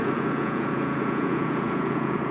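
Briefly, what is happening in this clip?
Pressure washer running steadily.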